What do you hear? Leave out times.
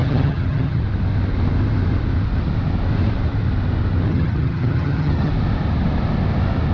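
Motor launch under way at cruising speed: its engine drones steadily with a low hum, mixed with wind on the microphone and water rushing past the hull.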